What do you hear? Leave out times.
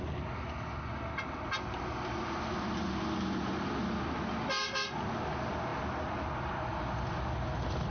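Truck cab interior on the highway: steady engine and road noise while cruising.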